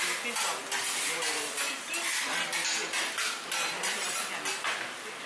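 Tableware clinking in a restaurant: chopsticks, ceramic bowls and plates knocking together in quick, irregular clicks, about two or three a second.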